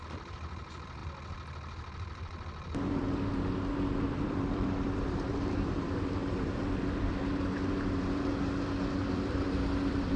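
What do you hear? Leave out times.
An engine running steadily with a low hum.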